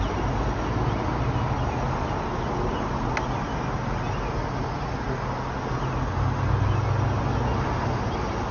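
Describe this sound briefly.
Distant jet airliner passing high overhead: a steady low engine rumble that swells and fades slowly, with faint bird chirps and two sharp clicks.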